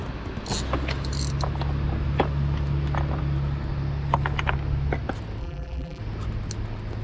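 Spinning reel being cranked while fighting a hooked fish: a low, steady gear whir that starts about half a second in and stops about five seconds in, with scattered light clicks.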